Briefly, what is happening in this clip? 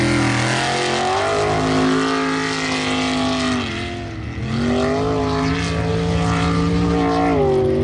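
Sprintec jet sprint boat's engine at high revs, its pitch dropping and climbing back several times as the throttle is lifted and reapplied through the turns of the course.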